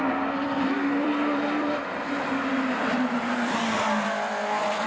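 Rally car engine running at high revs as the car comes up and passes close by. Its note is steady, then drops in pitch about four seconds in as it goes past.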